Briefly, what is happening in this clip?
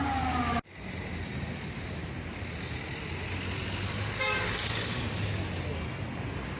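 An emergency vehicle's siren wailing in slow up-and-down sweeps over steady street traffic.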